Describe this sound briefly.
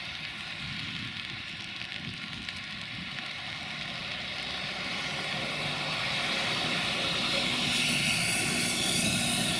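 A 060-DA (LDE2100) diesel-electric locomotive running as it approaches slowly. Its engine gives a steady high whistle of several held tones over a low rumble, the whistle this class is known for.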